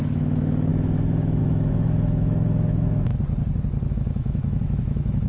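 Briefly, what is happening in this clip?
Honda dual-sport motorcycle engine running steadily under way.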